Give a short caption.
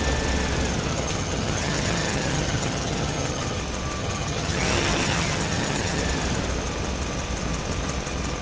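Truck engine running as the truck drives slowly in a parking lot, its pitch rising and falling several times as it accelerates and eases off.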